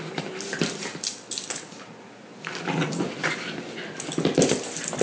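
A puppy whining and grumbling in short spells while play-fighting with a cat, among sharp clicks and knocks from the scuffle. There is a short lull about two seconds in, and the loudest knock comes about four and a half seconds in.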